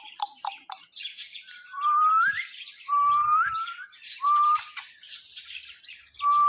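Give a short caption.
Indian ringneck parakeet calling.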